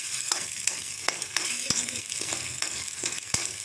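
Onions and freshly added ground masala paste sizzling in hot oil in an aluminium kadai while a spatula stirs and scrapes them around the pan. A few sharp clicks come from the spatula striking the metal.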